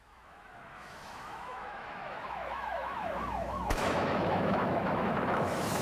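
A swelling din with a siren wailing rapidly up and down through it. A sharp bang comes about three and a half seconds in, and the din stays loud after it.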